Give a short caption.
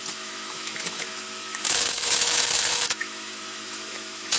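Chicago Electric 90-amp flux-core wire welder laying short welds on mild steel bar.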